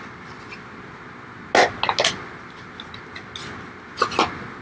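A few sharp plastic clicks and taps from stamping supplies being handled, a clear acrylic stamp block and an ink pad. There is one loud click a little under two seconds in, a few lighter ones just after, and two more about four seconds in.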